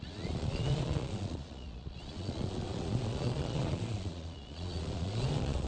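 Small Hubsan quadcopter drone's motors and propellers whirring, the pitch rising and falling again and again as the throttle changes, over a low rush of air.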